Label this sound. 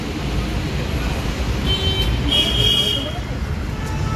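traffic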